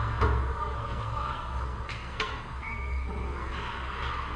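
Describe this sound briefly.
Ice hockey play echoing in an indoor rink.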